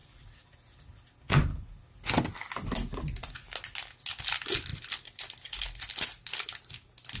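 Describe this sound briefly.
A 1992 Fleer Ultra Series 2 card-pack wrapper being torn open and crinkled.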